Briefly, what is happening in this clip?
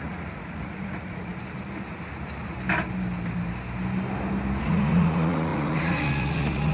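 Road traffic.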